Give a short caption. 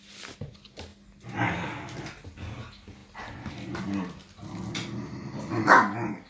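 Irish Wolfhound puppies growling in play.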